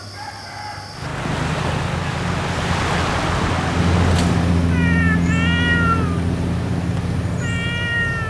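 A domestic cat meowing twice, the first call about halfway through and the second about two seconds later, each rising and then falling in pitch.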